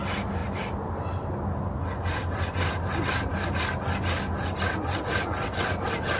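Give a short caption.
Silky Gomboy folding pruning saw cutting through a small branch, its teeth rasping on the wood in even back-and-forth strokes. The strokes start light.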